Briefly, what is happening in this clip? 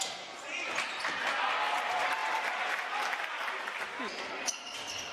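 Basketball game in a gym: shouting voices of players and spectators carry on throughout, with the ball bouncing on the wooden court among them.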